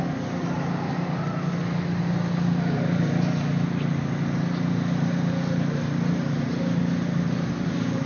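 An engine running steadily at an even speed, a low hum that holds the same pitch throughout.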